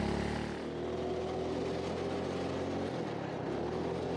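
Predator 212 Ghost small single-cylinder go-kart engine going from idle to full throttle as the kart takes off, then running at a steady high-rpm note as it drives down the track.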